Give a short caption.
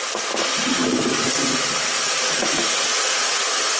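Kitchen handling sounds: plastic rustling and a clear plastic food container being handled, with light clinks and knocks.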